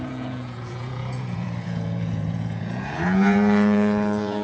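Model aeroplane engine running in flight, its note low and steady at first, then revving up sharply about three seconds in and holding the higher pitch at its loudest.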